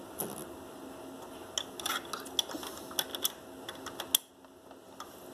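Plastic Lego pieces clicking and tapping as they are handled and moved about a Lego house. It is a scatter of light, irregular clicks, with a louder click just before four and a half seconds in.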